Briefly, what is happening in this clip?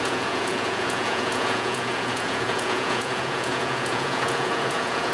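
Hamilton metal lathe running under power while turning steel stock, its gear train giving a fast, even clatter over a steady hum.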